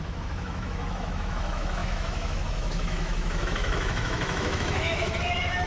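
A low, steady engine running, like a vehicle idling, growing gradually louder. About four and a half seconds in, a single drawn-out pitched sound is held for a second and a half and dips in pitch before it stops.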